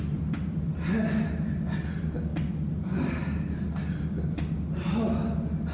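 A man breathing hard from exertion, with a loud, gasping breath about every two seconds, three in all, over a steady low hum.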